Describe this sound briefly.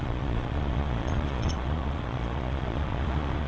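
A vehicle engine running steadily at idle.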